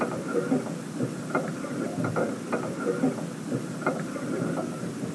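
Small waves lapping and slapping against the hull of a pontoon boat, irregular soft knocks a few times a second over a steady wash of water.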